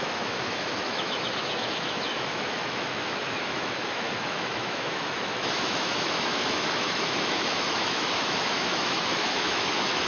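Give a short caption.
Steady rushing of flowing water from streams and small cascades.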